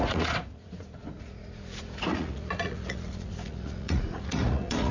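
Hammer striking a steel pin punch set in a part-drilled hole in a rusty steel strap, driving out an old fastener: several sharp metal-on-metal strikes, a quick cluster at the start and more, spaced out, in the second half.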